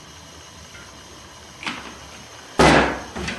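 Two sudden knocks on a stainless steel draining board, the first about two and a half seconds in and the louder: the plastic oil bottle being set down and the metal pizza base plate shifted as it is greased, after a quiet stretch with a faint click.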